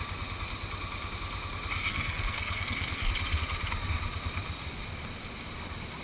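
ATV engine running at low revs, heard faintly as a steady low rumble, a little louder around the middle with two short knocks.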